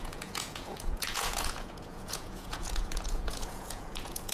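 Thin clear plastic protective film being peeled off a new smartphone's screen and crinkled in the fingers: an irregular run of crackles, with louder bursts about one and a half seconds in and again near the end.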